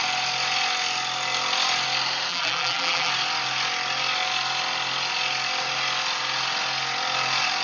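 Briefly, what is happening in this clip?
Scroll saw running, its blade stroking rapidly up and down as it cuts a wooden board, cutting with a blade that the maker found to be dull on this first petal.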